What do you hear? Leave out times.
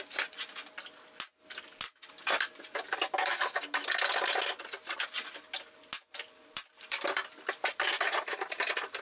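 Weathered fence boards handled and fitted on a plywood jig: wood scraping and sliding with scattered clicks.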